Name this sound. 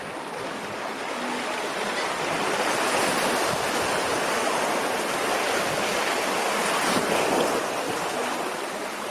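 waves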